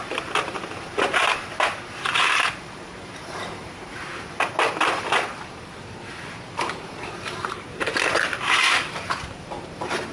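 Small hand tools clattering and clinking against a tiled floor, in several short bursts of quick knocks a few seconds apart, the loudest about three quarters of the way through.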